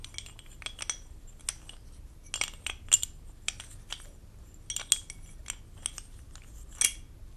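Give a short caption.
Sticks of blackboard chalk clinking against each other: a run of sharp, bright clinks.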